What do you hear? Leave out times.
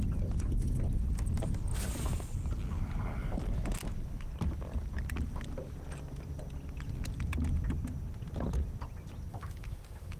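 Wind and water noise around a small fishing boat.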